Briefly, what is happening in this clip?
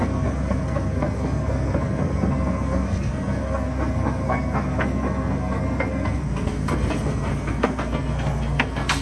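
Hitachi ZX130L-5B hydraulic excavator's diesel engine running steadily under working load as the machine swings, works its boom and travels on steel tracks. Frequent short clanks and knocks come from the track chain and fittings.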